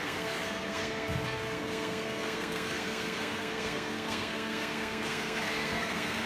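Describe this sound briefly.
Horizontal baling line and its infeed conveyor running: a steady machine hum with a few held tones and occasional faint clatter.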